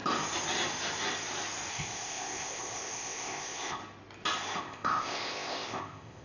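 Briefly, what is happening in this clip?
Steam-generator iron working over a cotton lab coat.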